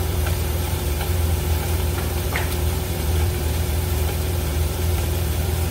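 Steady low hum with a light hiss and a few faint scattered ticks and pops from a glass-lidded frying pan of beef and broccoli cooking on an electric coil stove.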